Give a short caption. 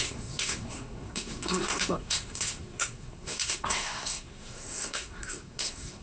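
Small metal spoons clinking and scraping against ceramic plates as two people scoop up chatpate, a run of sharp, irregular ticks.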